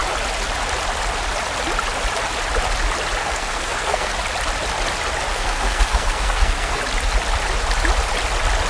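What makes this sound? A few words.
stream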